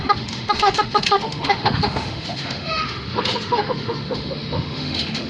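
Young Bangkok game chickens clucking in a cage, a quick run of short clucks several a second over the first two seconds, then sparser and fainter clucks.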